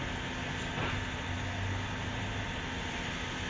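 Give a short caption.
Steam locomotive standing at rest, a steady hiss of leaking steam over a low, even hum, with a few faint, irregular ticks.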